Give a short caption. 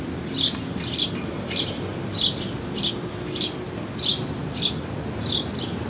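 Bird chirping.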